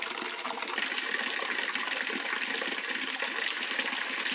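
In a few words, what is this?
running water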